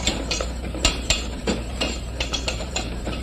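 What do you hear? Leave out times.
Wire whisk tapping and scraping against a metal saucepan in a string of light, irregular clicks as a thick béchamel sauce is stirred while it cooks.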